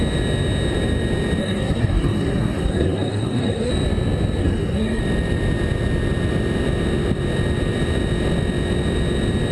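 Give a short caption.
Honda VFR800's V4 engine running at a steady high-speed cruise, its pitch nearly unchanging, under heavy wind rush and road noise on a camera mounted low by the front wheel.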